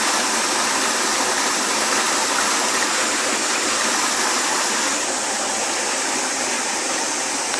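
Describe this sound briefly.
Water rushing steadily into a rocky pool from a small cascade, an even wash of sound, with a handful of sharp clicks scattered through it.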